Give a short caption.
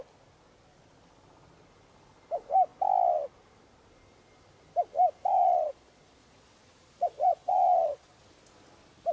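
Spotted dove cooing.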